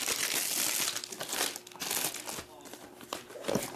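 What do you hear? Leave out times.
Plastic shrink-wrap crinkling and tearing as a sealed trading-card hobby box is unwrapped and opened by hand, in irregular bursts of rustling.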